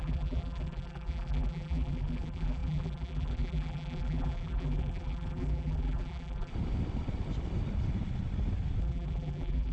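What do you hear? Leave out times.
Wind buffeting the microphone over a motorcycle engine while riding an adventure motorcycle.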